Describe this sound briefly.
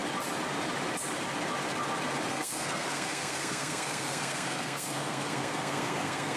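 KAI CC 203 diesel-electric locomotive rolling past with its engine running and regular clicks from the wheels on the rail.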